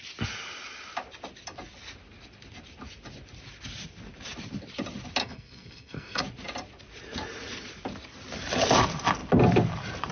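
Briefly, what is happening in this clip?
Irregular knocks, clinks and clatter of metal hardware being handled and fitted on a riding-mower cutting deck.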